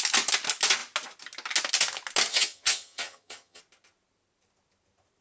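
Thin clear plastic clamshell pack crackling and clicking as it is prised open, a fast irregular run of sharp crinkles and snaps that stops about three and a half seconds in.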